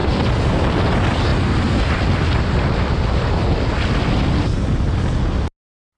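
Heavy, steady wind noise buffeting a helmet-mounted camera's microphone while riding at road speed. It cuts off suddenly about five seconds in, followed by a short click near the end.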